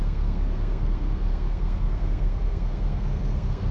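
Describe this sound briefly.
A 2000 Chevrolet medium-duty rollback truck's engine idling steadily, a low, even rumble.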